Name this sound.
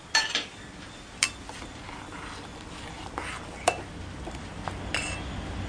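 ladle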